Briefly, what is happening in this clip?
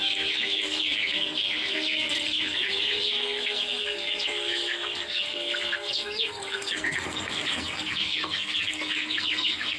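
A flock of young Javanese kampung chickens, about six weeks old, peeping and cheeping continuously with some clucks mixed in.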